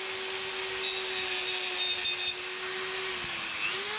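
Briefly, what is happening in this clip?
A few handling clicks.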